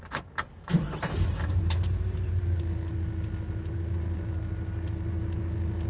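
Keys jangling and clicking in an ignition, then about a second in a car engine starts and settles into a steady idle.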